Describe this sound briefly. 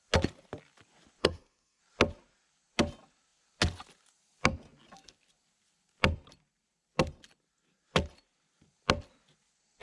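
Broad axe hewing the side of a log.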